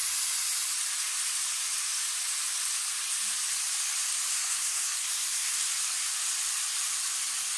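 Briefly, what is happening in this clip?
Sliced onions frying in hot mustard oil in a kadhai, a steady sizzle with no let-up.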